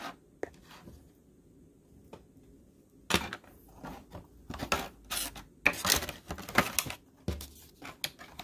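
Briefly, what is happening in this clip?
Irregular clicks, taps and short rustles of hard plastic action figures and their small accessories being handled, posed and set down on a wooden table.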